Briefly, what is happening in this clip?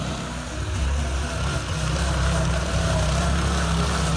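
Arctic Cat 120 youth snowmobile's small engine running steadily as the sled rides over snow.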